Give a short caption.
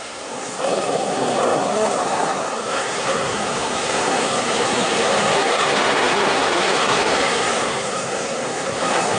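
Ocean surf: waves breaking on a beach and washing up the shore.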